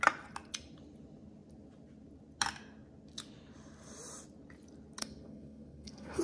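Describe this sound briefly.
A person eating rice and meat.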